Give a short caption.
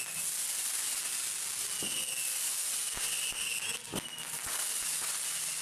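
Fireworks going off: a dense, continuous crackling and hissing with many sharp bangs.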